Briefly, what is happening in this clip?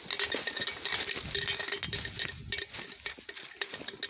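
Footsteps through dry straw, grass and weeds: irregular crackling and rustling of stems underfoot.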